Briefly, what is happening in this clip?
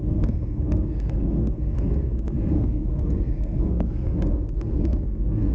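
Steady wind and road rumble on the microphone of a camera mounted on a road bicycle climbing, with frequent small ticks.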